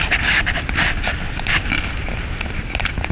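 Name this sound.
variometer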